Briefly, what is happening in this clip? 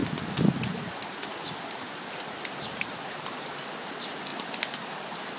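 Light rain.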